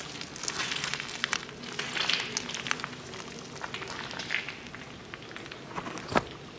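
Soft, stretchy slime being squeezed and stretched by hand, giving faint, irregular crackling and small clicks, with one louder click near the end.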